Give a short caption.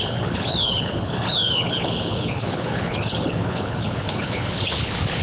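Louisiana waterthrush calling.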